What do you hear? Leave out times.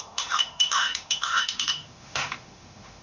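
Metal teaspoon stirring and scraping against the inside of a small ceramic cup.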